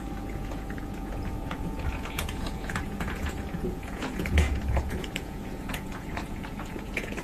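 Many cats crunching dry kibble: faint, irregular crunching clicks, over a faint steady hum.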